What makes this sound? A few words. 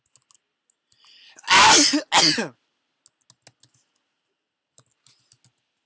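keyboard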